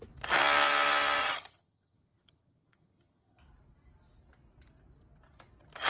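Bosch GBH18V-26D 18 V cordless brushless rotary hammer running free with no bit fitted: a burst of about a second with a steady motor whine, then a short burst again near the end.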